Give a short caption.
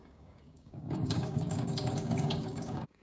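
Kitchen tap running into a rice cooker's inner pot holding brown rice, filling it to rinse the rice.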